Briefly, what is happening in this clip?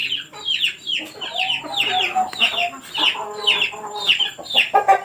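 Chickens calling.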